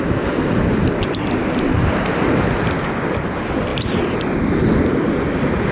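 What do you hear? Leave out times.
Loud, steady rush of churning whitewater on a river in flood, heard from a kayak running the rapids, with the wash buffeting the microphone. A few brief knocks stand out over the roar.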